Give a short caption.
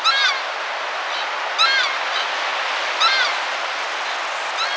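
A bird calling over a steady rushing background.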